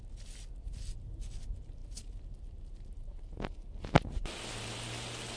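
Rice being spread with a metal skimmer over a cast-iron kazan: faint soft scrapes, then two sharp clicks about three to four seconds in. A steady faint hiss with a low hum follows.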